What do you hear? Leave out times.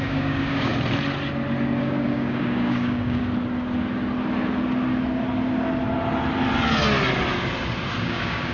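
Track-day cars' engines running at high revs on the circuit, a steady drone.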